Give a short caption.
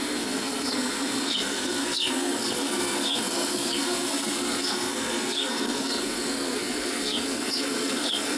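Sparrows chirping from a bird video playing on a TV.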